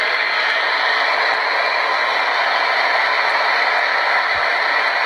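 Spirit box, a portable radio with a telescopic antenna, putting out loud, steady static hiss from its speaker.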